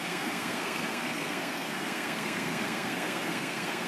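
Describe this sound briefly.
Muddy flash-flood water and debris rushing down a street, a steady, unbroken rush of torrent noise.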